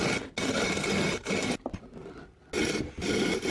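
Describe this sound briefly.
Vintage hand-cranked coffee grinder with a cast-iron hopper grinding whole coffee beans: a continuous rough, rasping crunch as the crank turns. It stops briefly a few times.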